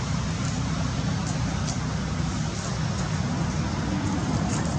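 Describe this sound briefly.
Steady low rumbling background noise, with a few faint, short high ticks and rustles.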